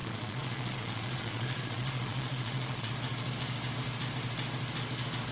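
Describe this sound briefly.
Home-built magnet-and-crank oscillating machine, driven by a battery-powered electric motor, running steadily: a continuous mechanical hum from its spinning flywheels and rocking arm, with a faint steady high whine.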